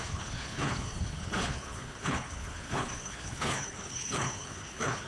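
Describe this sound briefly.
Nickel Plate Road 765, a 2-8-4 Berkshire steam locomotive, moving slowly with its train.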